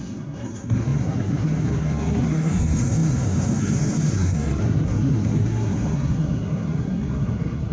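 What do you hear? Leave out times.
MAN city bus diesel engine heard from inside the cabin, running down to a steady, rattly idle while the bus stands.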